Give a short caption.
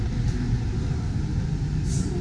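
Steady low rumble of a busy exhibition hall, with indistinct voices in the background and a few light clicks.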